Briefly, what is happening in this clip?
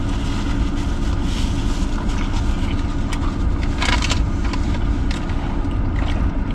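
Steady low hum of a car running, heard inside the cabin, with chewing and scattered small clicks and rustles as a burger is eaten and a paper napkin wiped across the mouth.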